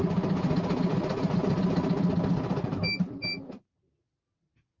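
CNY E900 computerised embroidery machine stitching lettering at a fast, even stitch rate. About three seconds in it gives two short beeps and the sound stops.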